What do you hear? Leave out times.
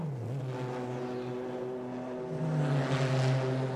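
Race car engines running at speed on track.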